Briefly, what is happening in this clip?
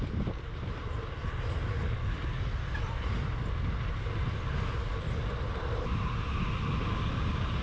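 Bicycle rolling along a paved road: a continuous rumble of tyres and wind buffeting the microphone, with a faint steady hum over it.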